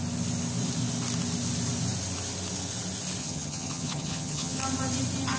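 A steady hiss with a low hum beneath it, level and unbroken throughout.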